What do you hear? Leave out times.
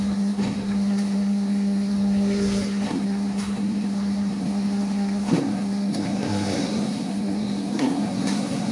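Tablet blister packing machine running.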